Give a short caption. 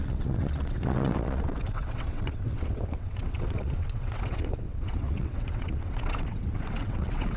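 Wind buffeting a GoPro action camera's microphone as a mountain bike descends a dirt and rock trail at speed, with tyre rumble and frequent short knocks and rattles from the bike over the rough ground.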